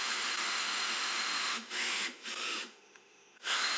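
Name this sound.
cordless drill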